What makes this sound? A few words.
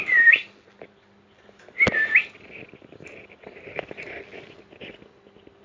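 parakeet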